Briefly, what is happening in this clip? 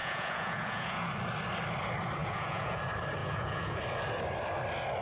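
Morane-Saulnier MS.760 Paris's twin Turbomeca Marboré turbojets at high power on the takeoff run.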